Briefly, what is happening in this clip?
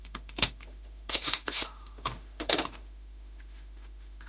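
Irregular clicks, taps and knocks of a soldering iron being laid down and a small transistor radio chassis being handled on a workbench.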